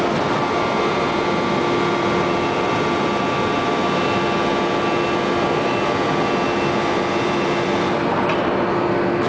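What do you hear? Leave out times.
A 1250-ton hydraulic open-die forging press running: a loud, steady mechanical din with a constant hum.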